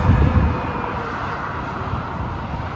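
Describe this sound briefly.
City transit bus idling at the stop.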